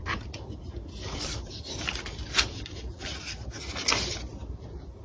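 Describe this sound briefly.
Paper and cardboard packaging handled by hand: scattered scrapes, rustles and small taps as inserts and the paper-wrapped charger are lifted out of the box tray.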